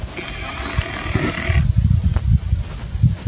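Wind buffeting the microphone: an irregular low rumble throughout, with a spell of hiss lasting about a second and a half near the start.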